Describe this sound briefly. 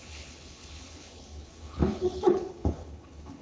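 Low steady hum.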